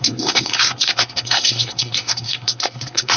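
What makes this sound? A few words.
card pack wrapper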